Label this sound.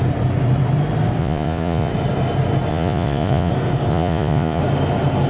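boat engine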